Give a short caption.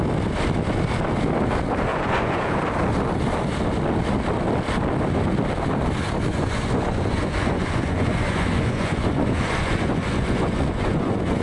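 Steady rush of wind buffeting the microphone over road and engine noise from a vehicle driving in traffic.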